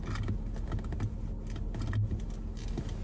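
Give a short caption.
Things being handled and moved about inside a car cabin: scattered clicks, knocks and light rattles.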